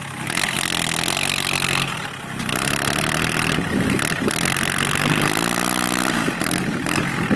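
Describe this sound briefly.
Kubota L3608 tractor's diesel engine with a loud racing exhaust pipe, revving up and falling back over and over.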